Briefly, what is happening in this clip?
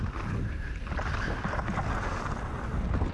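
Mountain bike rolling fast down a dirt jump trail: wind rushing over the action camera's microphone and tyre roar from the dirt, with the bike clattering over the bumps.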